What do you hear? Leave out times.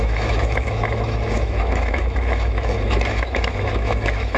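Trailmaster 200 XRX pit bike's small single-cylinder four-stroke engine running while riding a dirt trail, its pitch easing and picking up a little several times with the throttle. A rough noise rides over the engine throughout.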